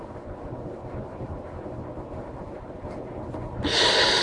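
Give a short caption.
Low, steady room noise.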